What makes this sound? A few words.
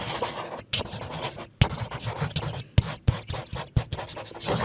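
pen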